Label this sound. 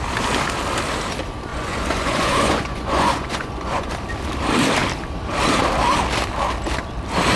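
rustling leaves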